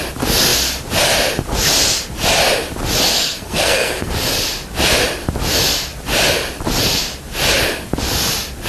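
A woman breathing rapidly through the nose, quick in-and-out sniffing breaths in a steady rhythm of about two a second.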